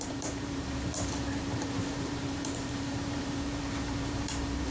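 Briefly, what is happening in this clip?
Scattered small sharp clicks and taps of metal camera parts and tools being handled on a workbench, about eight spread irregularly, over a steady low hum.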